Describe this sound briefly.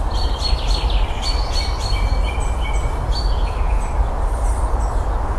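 Meadow ambience: a steady background noise with birds chirping and calling in short, scattered bursts throughout.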